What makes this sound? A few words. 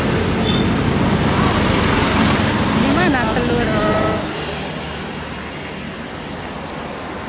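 traffic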